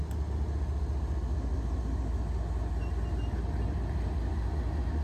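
GE ES44DC diesel locomotive rolling slowly past at close range, its engine giving a loud, steady low rumble. A few faint sharp ticks sound now and then.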